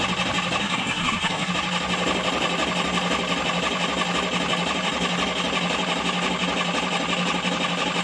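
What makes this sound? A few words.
diesel engine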